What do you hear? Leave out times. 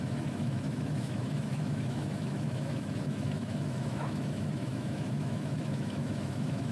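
Cornstarch-coated chicken pieces deep-frying in hot oil, a steady sizzle, over a steady low hum.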